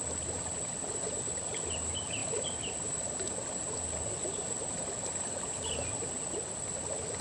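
Shallow river running over gravel and stones: a steady rush of flowing water. A steady high-pitched whine runs through it, and a few faint high chirps come about two seconds in and again near six seconds.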